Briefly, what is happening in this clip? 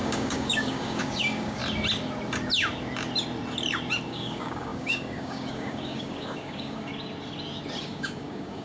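Common myna calling.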